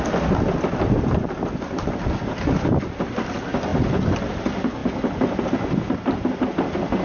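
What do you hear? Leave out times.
Wind buffeting the microphone: a loud, uneven rumble that surges and dips, with a few faint clicks from a bricklaying trowel on brick and mortar.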